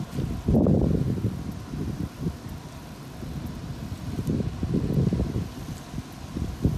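Wind gusting against the microphone: an uneven low rumble that swells and fades, strongest about half a second in, with some rustling of grass and plant stems.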